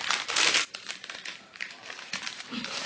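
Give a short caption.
A few faint taps.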